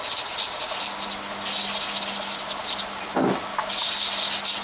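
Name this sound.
marker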